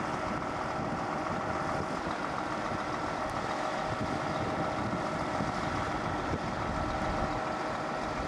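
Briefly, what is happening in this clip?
Crane lorry's diesel engine running steadily to power its knuckle-boom crane, with a steady whine of several held tones over the engine noise.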